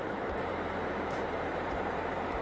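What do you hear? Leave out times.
Steady jet airliner cabin noise at a window seat beside the engine: an even rushing roar of jet engines and airflow at altitude.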